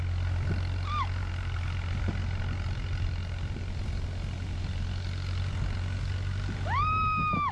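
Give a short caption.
A towed boat hull sliding over snow behind a tractor, with the tractor's engine a steady low hum.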